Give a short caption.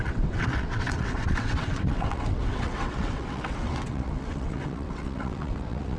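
Low rumble of wind on the microphone.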